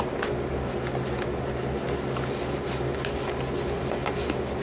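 Paper rustling, with a few short, sharp crinkles, as stuffing is pushed into a taped paper pillow by hand, over a steady low hum.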